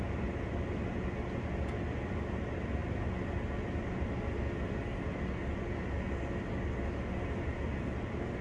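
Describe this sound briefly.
Diesel passenger train running, heard from inside the carriage: a steady rumble of wheels on rail.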